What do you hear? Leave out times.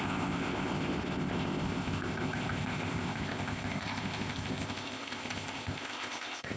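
Single-cylinder diesel engines of two-wheel walking tractors running under load as they haul trailers of rice sacks, with a steady, fast chugging beat.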